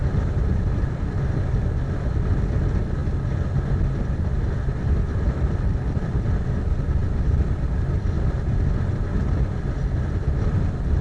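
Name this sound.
car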